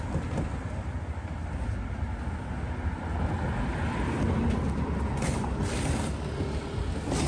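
Large cardboard motorcycle crate being opened, its big flaps scraping and rustling in two bursts in the later part, over a steady low rumble of street traffic.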